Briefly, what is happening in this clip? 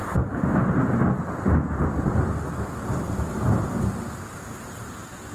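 Heavy steady rain.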